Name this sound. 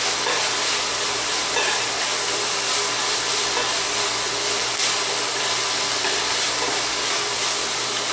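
stir-fry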